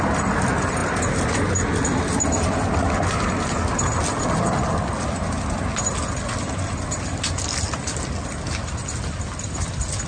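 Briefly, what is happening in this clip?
A large pack of leashed dogs walking on pavement: collar tags and leash clips jingling, with scattered light clicks, over the steady noise of road traffic.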